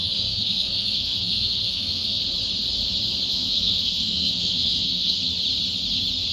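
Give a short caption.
Thousands of young Atak-S layer chicks cheeping together: a dense, unbroken chorus of high peeps that holds steady throughout.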